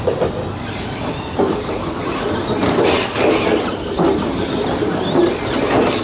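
Two Tamiya RC cars, a Brat and a Lunchbox, driving on bare dirt some way off: the whir of their stock brushed electric motors and gears, with tyres scrabbling on the dirt. A few short sharp scuffs come about two and a half to four seconds in and again near the end.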